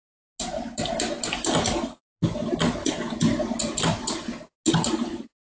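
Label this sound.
computer keyboard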